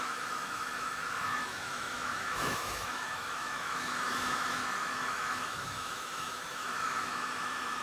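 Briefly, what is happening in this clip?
Hair dryer running steadily: an even rush of blown air, strongest in the upper middle.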